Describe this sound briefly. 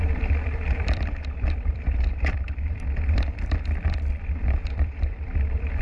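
Wind buffeting the microphone of an action camera mounted low on a moving mountain bike, over tyre noise on a dirt road and scattered sharp clicks and rattles from the bike.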